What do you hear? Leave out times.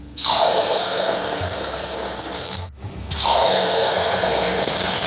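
Kandarappam batter sizzling hard in hot oil in a kadai.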